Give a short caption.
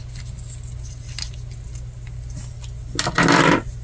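Small paper and cardboard packaging being handled and torn open.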